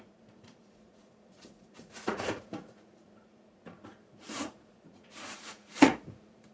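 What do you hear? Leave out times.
Wooden front cover being fitted onto a wooden cabinet: several short scrapes and knocks of wood on wood.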